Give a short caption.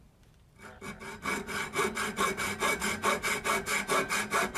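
Hand hacksaw cutting through 1-inch square metal stock in quick, steady back-and-forth strokes, with a ringing metallic tone.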